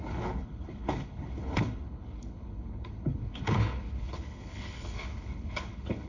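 Scattered clicks and knocks of small parts being handled and fitted on a cassette deck's transport mechanism, about seven in all, the loudest about three and a half seconds in.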